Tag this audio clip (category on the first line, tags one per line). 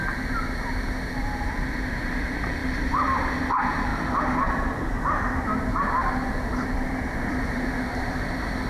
Soundscapes > Nature
weather-data
alice-holt-forest
raspberry-pi
artistic-intervention
data-to-sound
nature
sound-installation
Dendrophone
modified-soundscape
natural-soundscape
phenological-recording
field-recording
soundscape